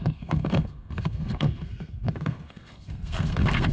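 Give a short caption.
Clear plastic storage case being handled and opened: a run of irregular sharp clicks and knocks from its snap latches and lid.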